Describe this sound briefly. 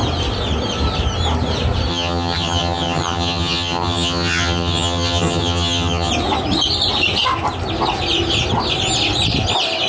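Domestic chickens calling: many short cheeps and clucks overlap continuously over a low rumble.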